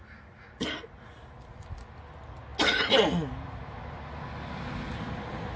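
A man clears his throat twice: a short cough about a second in, then a longer, throatier one about three seconds in that falls in pitch. A steady rushing noise then builds beneath.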